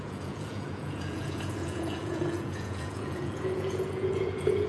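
Water poured from a stainless steel jug into a glass bottle, a steady splashing pour whose pitch slowly rises as the bottle fills.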